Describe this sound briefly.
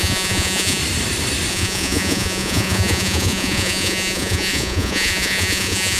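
CSX train rolling past at close range, its cars clattering steadily over the rails with a high-pitched wheel squeal running through it.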